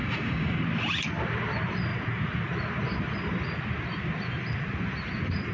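Outdoor ambience at a pond: a steady hiss with faint, evenly repeated high chirps. A short swish rises sharply in pitch about a second in and cuts off suddenly, and a brief low thump comes near the end.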